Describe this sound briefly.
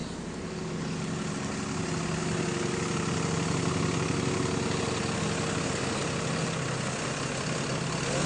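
Double-decker bus idling at a stop.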